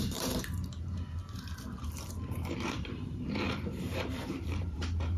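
A person biting into a fried fritter dipped in tomato chutney and chewing it, with faint irregular mouth and crunching sounds.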